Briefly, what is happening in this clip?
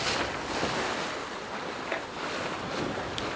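Sea water rushing and splashing along the hull of a Dufour 40 Performance sailing yacht under sail, swelling and ebbing with the waves, with wind buffeting the microphone.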